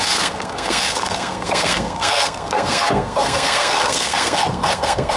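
Stiff-bristled hand brush sweeping sawdust off freshly sawn pine boards, in quick, uneven scrubbing strokes about three a second.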